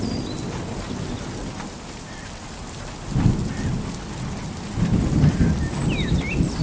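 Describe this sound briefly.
Thunder rumbling in several long rolls over steady rain.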